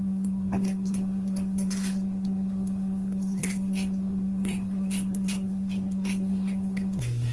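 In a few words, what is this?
hum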